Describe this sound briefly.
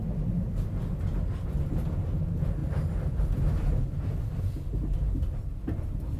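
SEPTA Market-Frankford Line train car running at speed, heard from inside: a steady low rumble of wheels and running gear.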